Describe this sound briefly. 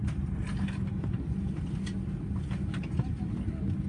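Cabin noise of a Boeing 737-800 taxiing, heard from inside: its CFM56-7B engines running at idle as a steady low rumble with a steady hum. Scattered light clicks and rattles run through it.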